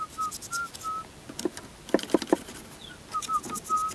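A man whistling a tune in short notes, pausing for about two seconds in the middle, while a few light clicks and knocks come from tools and parts of a small engine being worked on.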